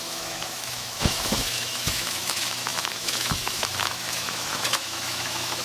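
Hart upright vacuum running on carpet with a steady motor hum, sucking up scattered debris that crunches and crackles irregularly as it goes through.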